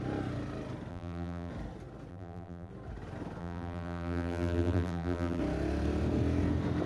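Motorcycle engine running as the bike is ridden, getting louder from about halfway through as it picks up speed.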